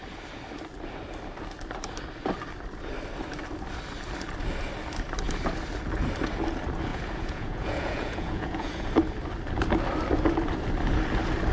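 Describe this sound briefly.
Mountain bike riding along a forest trail.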